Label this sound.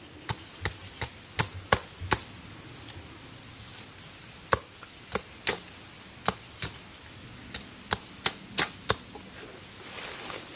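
wood chopping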